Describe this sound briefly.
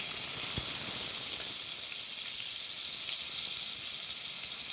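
Spice-coated fish pieces shallow-frying in hot oil in a pan, a steady loud sizzle that starts suddenly as the first piece goes into the oil, with a few sharp pops of spitting oil.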